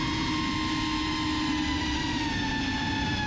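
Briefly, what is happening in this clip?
GEPRC CineLog 35 FPV quadcopter's motors and propellers whining steadily in cruise, over a low rush of air.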